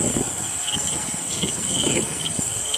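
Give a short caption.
Insects calling: a steady high-pitched buzz with a rapid, regular pulsed chirping over it. A few louder, irregular lower sounds come and go over the chorus.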